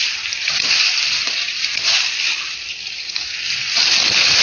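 Three sharp clicks, about a second or more apart, over a steady high hiss.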